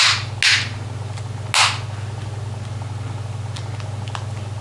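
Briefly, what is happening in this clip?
Plastic rear frame of a Samsung Galaxy S2 snapping onto the phone under finger pressure.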